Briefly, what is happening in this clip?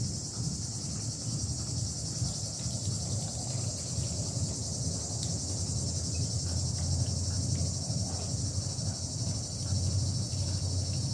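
Steady high-pitched insect chorus, an even continuous trilling drone, over a low background rumble.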